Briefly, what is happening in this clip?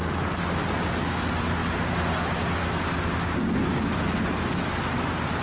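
Steady rushing ambience of wind and sea on a cruise ship's open deck, over a low steady hum.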